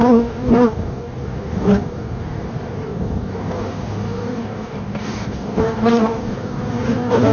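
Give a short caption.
Honey bees buzzing around a colony that is being cut out of its comb.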